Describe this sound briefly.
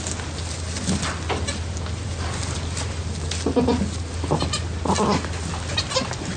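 Myotonic goats bleating.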